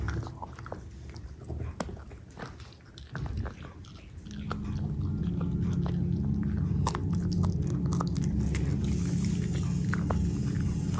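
Yorkshire terrier chewing a bone: irregular sharp crunches and clicks of teeth on bone. A steady low hum comes in about four seconds in and runs under the chewing.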